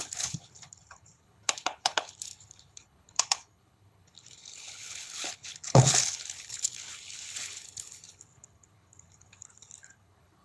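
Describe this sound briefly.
Plastic bubble wrap crinkling and rustling as the rice cooker is handled on it.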